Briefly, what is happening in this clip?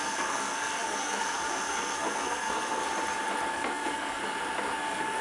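Small lathe running steadily with a whine while a cutting bit turns an O-ring groove into a spinning acetal rod.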